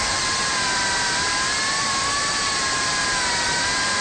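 FPV drone's brushless motors and propellers whining at a high pitch over a loud rushing hiss, the pitch wavering a little as the throttle changes.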